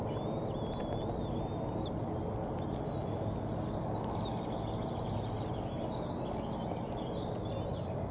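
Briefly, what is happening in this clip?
Small songbirds chirping and singing in short, wavering phrases throughout, over a steady low rumble with a faint hum in it.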